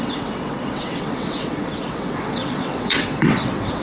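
Handmade wooden longbow loosed: a sharp snap of the bowstring about three seconds in, then the field-point arrow striking the target about a third of a second later, the louder and heavier of the two hits.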